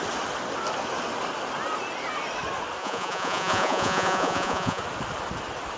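Small sea waves breaking in the shallows and washing up the sand, with a louder breaker about four seconds in.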